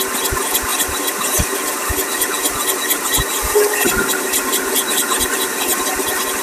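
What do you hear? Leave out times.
A threading die in a hand-turned T-handle die stock cuts a thread onto a bolt. The sound is faint scratching with many small clicks, over a steady hum.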